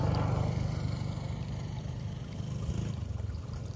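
A motor engine running out of sight, a low rumble that is loudest in the first second and then eases off a little.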